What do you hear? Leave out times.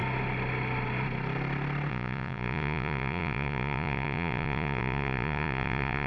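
KTM 450 dirt bike's single-cylinder four-stroke engine running under way.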